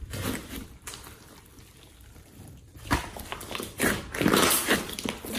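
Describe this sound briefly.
Thick slime mixed with clay being kneaded, squeezed and folded by hand, giving irregular bursts of sticky clicks and pops as trapped air escapes.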